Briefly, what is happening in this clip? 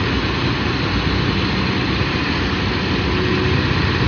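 SUV engine running at idle as the vehicle creeps backward, reversing a boat trailer into a parking space; a steady low hum throughout.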